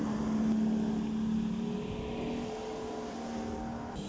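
200 HP Mercury Saltwater Series outboard running steadily as the boat trolls, a constant engine hum over the rush of the wake and wind.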